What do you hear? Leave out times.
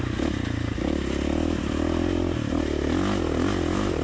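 2019 KTM 450 single-cylinder four-stroke dirt bike engine running on and off the throttle while riding rocky single track, with rocks and gravel clattering under the tyres.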